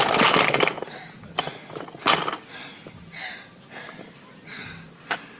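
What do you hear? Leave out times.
Barbell with bumper plates dropped from overhead onto a rubber mat.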